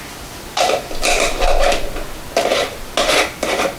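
Plastic screw lid being twisted on a glass mason jar: six or seven short, scratchy turns, starting about half a second in.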